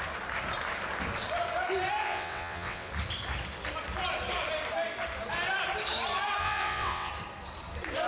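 Live basketball in a sports hall: the ball bouncing on the court, with players and spectators calling out, all echoing in the large room.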